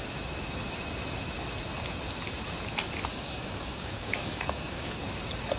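A dog eating small pieces of tofu and potato off a wooden cutting board: a few faint clicks and smacks of its mouth taking food, over a steady high background hiss.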